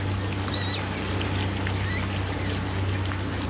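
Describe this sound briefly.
Steady low drone of a boat engine out on the lake, over small waves lapping on a pebble shore, with short chirping water-bird calls throughout.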